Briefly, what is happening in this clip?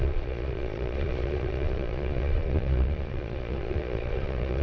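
Wind rushing over a handlebar-mounted camera's microphone as a road bike rolls at speed.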